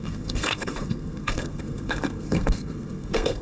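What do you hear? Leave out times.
Scattered small clicks and taps of hand tools and parts being handled on a Mac mini.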